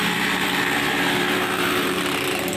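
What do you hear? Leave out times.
A power tool runs loudly.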